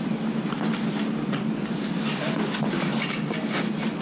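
Handling noises: light rustling and small clicks, with one sharper click about two and a half seconds in, over a faint steady hum.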